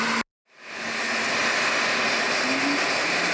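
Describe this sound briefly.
Boeing AH-64 Apache attack helicopter running steadily.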